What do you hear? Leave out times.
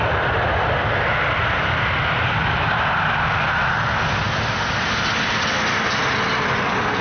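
Airbus A320 airliner's jet engines during touchdown and landing roll on a wet runway.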